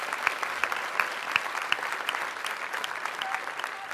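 Large crowd applauding, many hands clapping densely, dying down toward the end.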